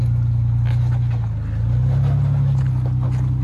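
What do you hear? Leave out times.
Lifted Chevy Blazer's engine crawling over rocks, its revs rising and falling at low speed, with occasional knocks of tires and underbody on stone.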